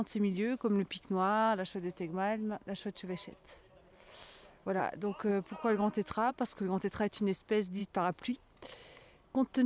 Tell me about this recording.
Mme Françoise PREISS, chargée de missions scientifiques du Groupe Tétras Vosges. Le GTV assure le suivi scientifique des populations de tétraonidés et de leurs habitats sur l'ensemble du massif vosgien ( 7 départements et 3 régions). Une centaine de membres bénévoles participent chaque année au suivi. Le suivi des populations requiert un bon sens du terrain et une motivation qui soient à même de garantir l'éthique du travail accompli. Pour pouvoir être validés et exploités les résultats doivent être formalisés et des fiches techniques correspondantes ont été mises au point par la commission technique du GTV. Le massif vosgien est découpé en 10 secteurs pour lesquels un coordinateur local est responsable du bon fonctionnement du dispositif.